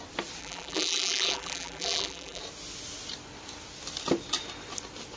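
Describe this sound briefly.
Pizza cutter wheel rolling through a baked pizza, its metal wheel scraping and clicking against a stainless steel plate in repeated strokes.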